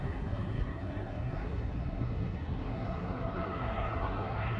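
Wind rushing and buffeting over the microphone of a camera riding along on a moving bicycle, a steady low rumble.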